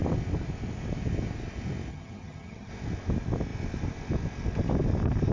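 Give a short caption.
Wind buffeting the microphone in irregular gusts over a faint steady hum.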